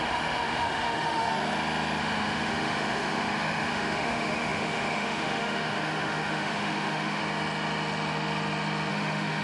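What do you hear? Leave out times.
Traxx remote-controlled tracked mower running steadily, its engine driving a flail mowing head through tall grass and weeds.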